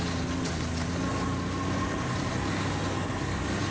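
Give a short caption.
Snowmobile engine running steadily at trail speed, its pitch dipping and rising a little with the throttle, with wind rushing over the microphone.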